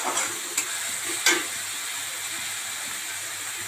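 Chopped onions sizzling steadily in hot oil in a metal kadhai while they fry toward golden brown. A metal spatula scrapes and stirs them a few times in the first second and a half.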